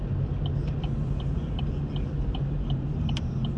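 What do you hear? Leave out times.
Interior drone of a car with a 1.7 CDTI four-cylinder turbodiesel driving along, a steady low engine and road rumble.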